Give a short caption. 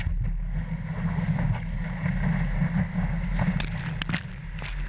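Whitewater rushing and splashing over a surfboard, heard through a board-mounted action camera, with a heavy low rumble of water and wind buffeting the camera housing.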